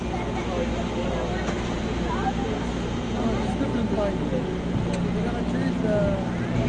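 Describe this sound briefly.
Crowd of many voices chattering and calling out at once, echoing in a large indoor arena, over a steady low mechanical hum.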